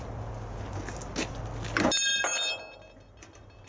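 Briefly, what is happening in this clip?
Metal clanks and knocks from an old cast-iron hand lever shear being worked with its geared blade arm.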